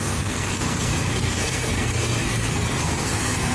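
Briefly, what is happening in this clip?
Low, steady engine rumble of road traffic.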